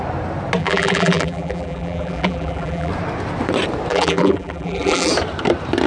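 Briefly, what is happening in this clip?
Clicks and knocks of plastic oil-additive bottles and a funnel being handled.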